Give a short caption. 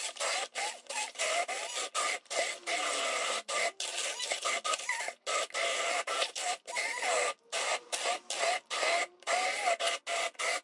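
Electric blender motor running, blending the cooked chili and garlic paste, its pitch wavering as the load changes. The sound is broken by many brief gaps.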